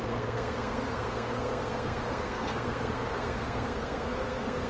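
Steady buzzing hum of many honeybees around an opened hive, the colony stirred up as frames are lifted out for inspection.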